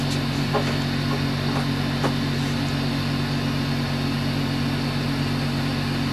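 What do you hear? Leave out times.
Steady low electrical hum.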